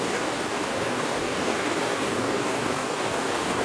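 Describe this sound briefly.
Heavy rain falling steadily, heard from under an umbrella: a dense, even hiss of drops on the umbrella and the surrounding leaves and grass.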